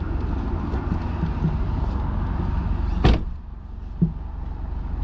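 A Ford Fiesta car door shuts with a sharp slam about three seconds in, and a lighter knock follows a second later. Steady background noise comes in before the slam and drops once the door is closed.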